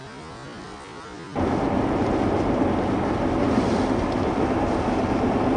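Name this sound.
wind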